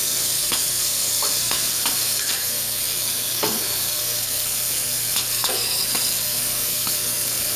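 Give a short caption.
Needle bearing insert machine at work.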